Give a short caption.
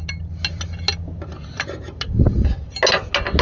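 A wrench clinking against a starter mounting bolt as the bolt is tightened: irregular sharp metallic clicks over a steady low hum.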